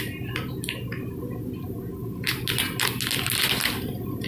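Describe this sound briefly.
Plastic wrappers of Chupa Chups soft-candy packets crinkling as they are handled, in several short bouts of crackling.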